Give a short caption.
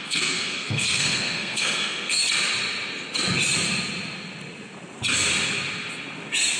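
Two Taekwon-Do students performing patterns.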